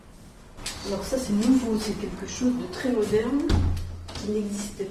Agnès/ Travexin, France - Agnès
Agnès revient dans l'ancienne école, lieu de son enfance.
Dans le cadre de l’appel à projet culturel du Parc naturel régional des Ballons des Vosges “Mon village et l’artiste”